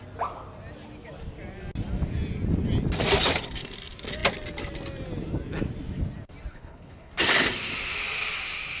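Power-tool drag racer's electric motor running loudly with a high whine that rises and falls, starting about seven and a half seconds in. A short loud burst of the same kind of noise comes about three and a half seconds in, over crowd chatter.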